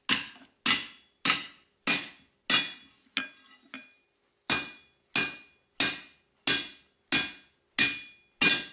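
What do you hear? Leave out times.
Hand hammer striking red-hot steel on an anvil, each blow with a short metallic ring.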